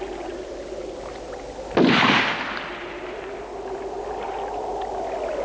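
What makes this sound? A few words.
rifle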